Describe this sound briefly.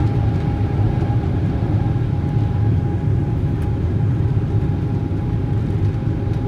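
A Boeing 777-300ER's General Electric GE90-115B turbofan, heard from the cabin beside the engine, spooling up to takeoff thrust.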